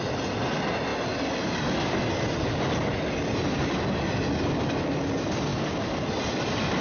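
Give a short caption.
Intermodal freight cars rolling past: a steady rumble and clickety-clack of steel wheels over the rails.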